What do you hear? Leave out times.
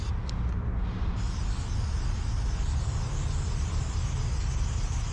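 Aerosol spray paint can hissing in long passes, broken by short pauses about a dozen times, over a steady low rumble.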